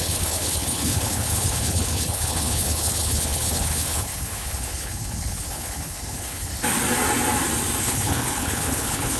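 Water from a garden hose spraying onto plants: a steady hiss that changes abruptly in tone at about four and a half and six and a half seconds in.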